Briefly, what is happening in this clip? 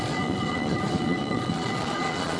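Diesel-hauled freight train of flat wagons loaded with rails passing over a level crossing, its wheels and wagons making a steady running noise. Several steady high-pitched ringing tones sound over it throughout.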